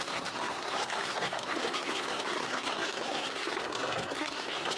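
Hailstones pelting the car's roof and glass, heard from inside the cabin: a dense, continuous clatter of small impacts over a wash of rain noise.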